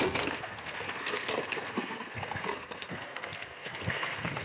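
Water splashing and sloshing in a plastic basin of freshly caught batfish, loudest in the first second.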